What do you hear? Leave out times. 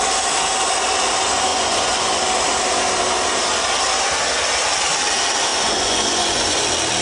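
Electric foam-cutting saw running steadily as its long reciprocating blade slices through motorcycle seat foam.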